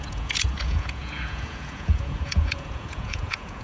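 Key turning back and forth in a VW T4 door-handle lock barrel: a string of irregular light clicks from the cylinder and its latch lever, denser in the second half. The barrel, re-matched to the key and just lubricated, spins freely.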